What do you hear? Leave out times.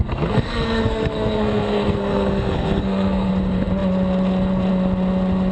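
Suzuki GSX-R750 sportbike's inline-four engine running hard at speed, with wind rush.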